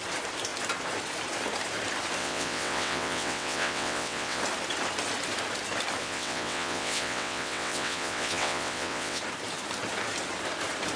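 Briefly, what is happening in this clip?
Steady rain falling on an old rusty metal gate and mossy concrete, with many single drop hits heard through the rain.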